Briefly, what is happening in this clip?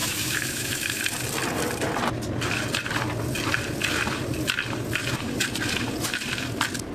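Gloved hands squeezing and mixing raw chicken pieces in spice powder, a long run of quick wet squelches and clicks.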